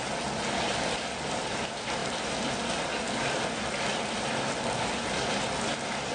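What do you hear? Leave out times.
Steady heavy rain falling on a campervan's roof and windows: a dense, even hiss made of countless small drop hits.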